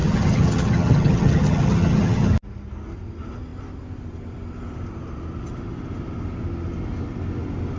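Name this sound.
truck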